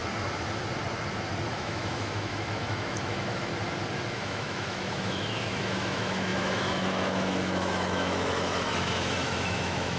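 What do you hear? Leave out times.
Passing road vehicles.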